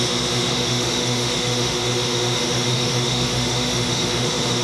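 Microwave oven running with its outer cover off, a steady hum over the noise of its cooling fan, on a test run after a magnetron replacement.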